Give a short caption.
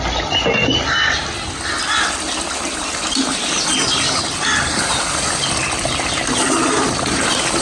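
Chicken curry simmering uncovered in a metal pot, the thick gravy bubbling and popping steadily.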